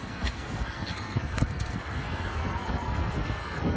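Steady rumbling outdoor noise of wind buffeting the microphone, with a couple of faint clicks.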